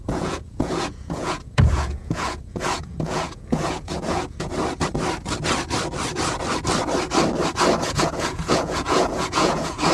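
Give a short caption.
Fingers scratching and rubbing across the surface of a cutting board.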